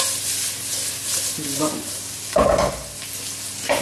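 Sliced sujuk sausage sizzling as it fries in olive oil in a non-stick wok, tossed and stirred with a wooden spoon. There is a loud knock about two and a half seconds in, and quick spoon scrapes near the end.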